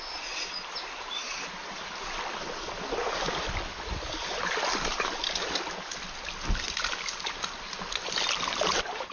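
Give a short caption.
Creek water running steadily over the streambed.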